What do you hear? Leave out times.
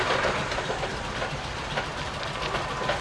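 Steam road roller driving slowly, its engine chuffing and hissing steam in a steady run of beats, with more steam engines following close behind.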